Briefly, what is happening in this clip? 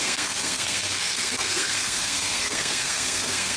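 Raw chicken pieces sizzling in hot oil in a kadai, a loud steady frying hiss. A metal ladle stirs and turns the pieces, with occasional light clicks and scrapes against the pan.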